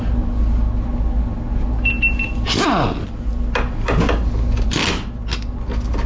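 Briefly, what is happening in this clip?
AirCat 1055-TH half-inch pneumatic impact wrench on a tight steering nut: a few short bursts.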